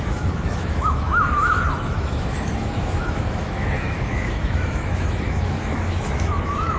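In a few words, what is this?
bird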